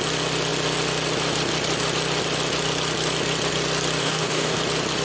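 Small four-stroke petrol engine running steadily while driving a car dynamo converted into a generator.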